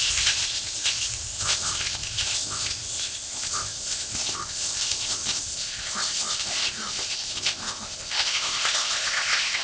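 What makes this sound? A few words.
hose spray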